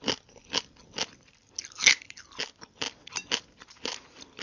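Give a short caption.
Close-miked chewing of crispy fried rice-field crabs, the whole shells cracking between the teeth in rapid, irregular crunches.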